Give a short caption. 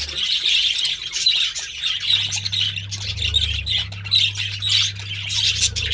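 Budgerigars chattering and warbling without pause, a busy stream of high chirps.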